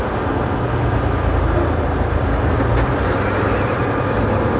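Steady engine drone and road noise inside a truck's cab at highway speed.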